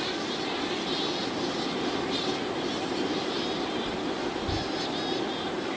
VGR; Sturmtaucher in der Nacht - Gmora; VGR; Oasis
Sturmtaucher im Liebesrausch